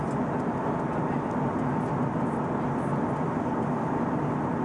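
Steady in-flight cabin noise of an Airbus A320neo with Pratt & Whitney PW1100G-JM engines: a constant rush of airflow and engine drone with a faint steady whine.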